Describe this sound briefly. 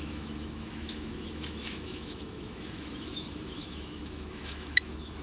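Soft rustling and crumbling of soil and grass roots being broken apart by hand and probed with a handheld metal-detecting pinpointer, over a steady low hum.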